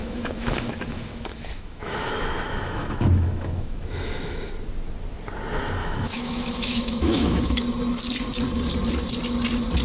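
Water running from a kitchen faucet's pull-down spray head into a sink, spraying strongly from about six seconds in.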